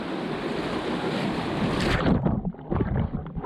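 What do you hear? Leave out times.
Whitewater rapids rushing loudly and steadily past a stand-up paddleboard.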